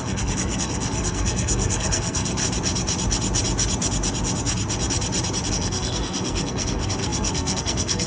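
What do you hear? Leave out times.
A colouring pen rubbing back and forth on paper in quick, continuous strokes, filling in an area of a colouring page.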